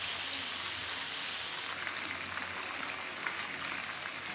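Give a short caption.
Flour-coated chicken pieces frying in hot oil in a shallow pan, sizzling steadily.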